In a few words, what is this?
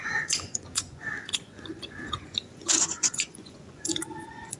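plastic wrapper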